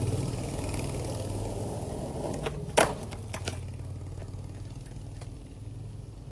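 Skateboard wheels rolling on rough asphalt, a steady rumble, broken about halfway through by one sharp clack of the board during a trick attempt and a few lighter knocks. The rolling then slowly fades.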